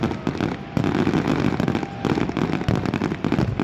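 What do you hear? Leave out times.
Aerial fireworks going off in a rapid, nearly continuous barrage of bangs and crackles, with a low rumble under them.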